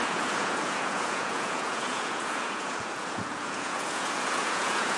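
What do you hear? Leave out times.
A large audience applauding in a big stone basilica.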